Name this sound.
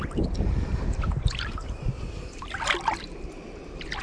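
water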